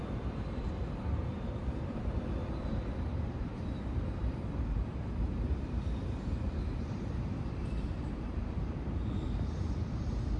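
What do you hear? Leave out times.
Steady low rumbling outdoor background noise.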